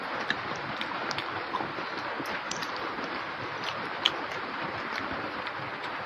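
Eating by hand: chewing and fingers mixing rice on plates, heard as scattered small clicks and smacks over a steady hiss.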